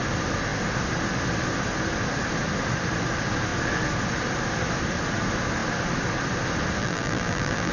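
Steady, even hiss of background noise, unchanging throughout.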